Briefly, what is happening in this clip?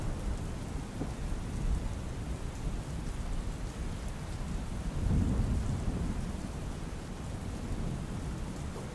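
Steady rain with rolling thunder.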